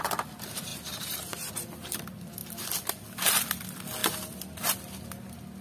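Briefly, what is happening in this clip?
Dry straw and dead leaves rustling and crackling.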